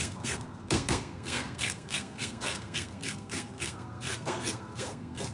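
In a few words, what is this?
fish scaler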